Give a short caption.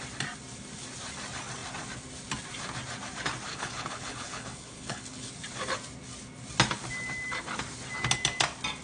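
Fried rice sizzling in sesame oil in a 28 cm GreenPan ceramic non-stick frying pan on an induction cooktop, stirred and pressed with a black ladle that knocks against the pan now and then.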